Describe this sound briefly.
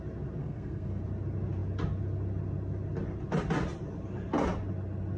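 Kitchen clatter of cookware being handled on the stove: a few short knocks.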